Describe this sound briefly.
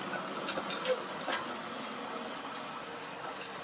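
A Canadian Light Rail Vehicle (CLRV) streetcar rolling past close by.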